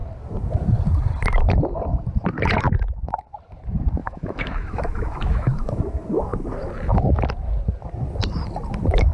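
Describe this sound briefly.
Water splashing and gurgling around a snorkeler's action camera as the swimmer strokes along, the camera dipping between underwater and the surface; irregular sharp splashes over a churning wash.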